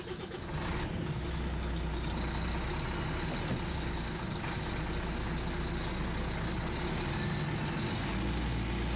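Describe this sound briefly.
Volvo FH13 480 truck's diesel engine heard from inside the cab, running steadily at low speed, its pitch stepping and gliding up and down as the truck moves off and turns.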